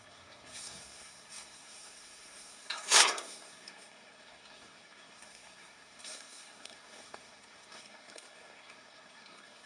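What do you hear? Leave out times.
Hands sifting and crumbling dry mulch and compost, a faint crackling rustle.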